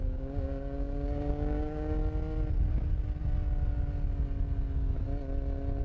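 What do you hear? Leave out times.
Motorcycle engine running under way, heard from on board: its pitch climbs slowly and drops back at several gear changes.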